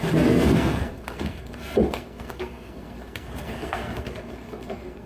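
Handling and footstep noise on a vinyl kitchen floor: a brief rustling shuffle near the start, one sharp click about one and a half seconds in, then scattered light taps.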